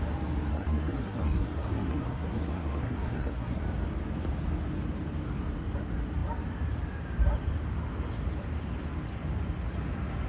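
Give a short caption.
Birds chirping with many short, high chirps over a steady low background rumble.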